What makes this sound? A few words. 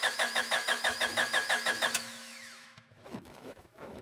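car starter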